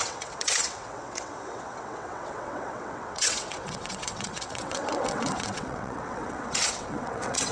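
Spring-powered Nerf Recon CS-6 foam-dart blaster being primed and fired: several sharp plastic clacks a few seconds apart, one followed by a brief run of faint ticks.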